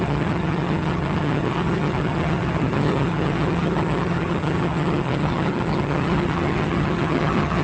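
Heavy machinery engine running steadily, a constant loud low drone with no change in pace.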